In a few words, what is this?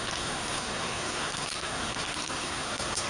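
plastic straw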